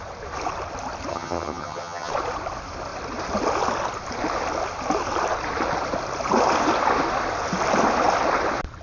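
Small waves lapping and splashing irregularly against a lakeshore, swelling louder a few times and cutting off suddenly near the end.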